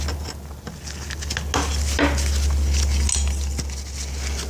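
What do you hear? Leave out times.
Scattered sharp metallic clicks and clinks of pliers working at a hose clamp and zip ties on an outboard engine's fuel hoses, over a steady low hum.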